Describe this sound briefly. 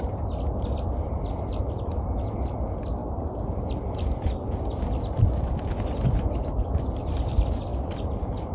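Steady low wind rumble with faint chirps of small birds and many short ticks of a downy woodpecker pecking at seed on a bare hand.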